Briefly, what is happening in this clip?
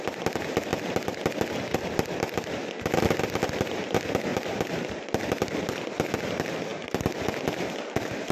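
Fireworks going off in a dense, rapid stream of crackles and pops, with aerial shells bursting into sparks overhead.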